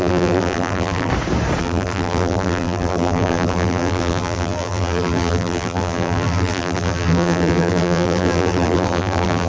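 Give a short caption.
Can-Am Maverick 1000 side-by-side's V-twin engine running as it is driven over sand dunes, heard from inside the open cab with wind buffeting the microphone.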